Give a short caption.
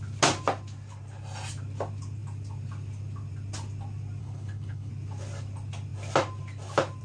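Kitchen knife chopping a red onion on a cutting board.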